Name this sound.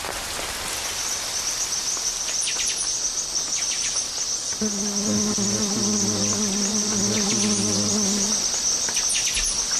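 insects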